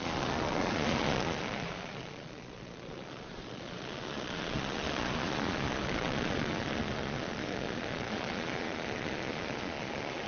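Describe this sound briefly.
Ocean surf washing onto a sandy beach.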